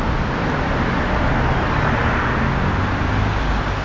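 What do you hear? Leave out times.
Car driving along.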